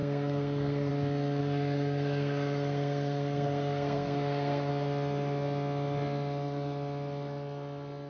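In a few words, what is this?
hum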